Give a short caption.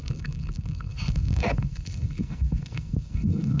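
Muffled underwater water noise heard through a submerged phone.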